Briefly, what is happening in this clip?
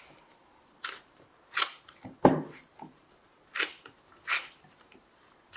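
Hands in thin plastic gloves kneading a soft gluten-free dough in a ceramic bowl.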